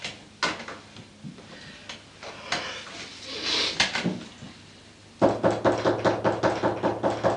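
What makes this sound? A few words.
door knock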